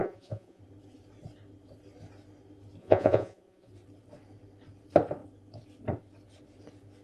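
Hands kneading soft scone dough in a ceramic bowl that stands on a wooden board, making a scatter of dull thuds and knocks as the dough is pressed into the bowl. The loudest are a quick cluster about three seconds in and a single knock about five seconds in.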